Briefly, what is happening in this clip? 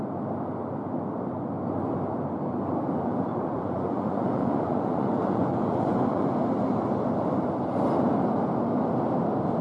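Steady outdoor background rumble with no distinct events, as from distant city traffic.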